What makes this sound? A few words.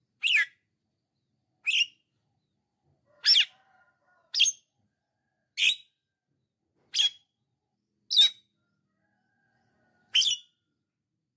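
myna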